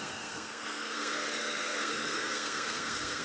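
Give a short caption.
Small turbine engine of a radio-controlled CH-53 scale helicopter running under load with its rotor turning as the model hovers low and lands.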